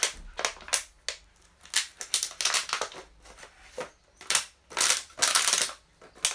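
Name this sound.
rustling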